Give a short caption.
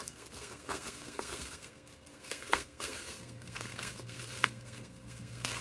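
Plastic packaging wrap crinkling and crackling in irregular sharp bursts as it is handled and cut open with scissors.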